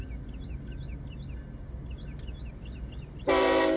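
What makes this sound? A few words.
train horn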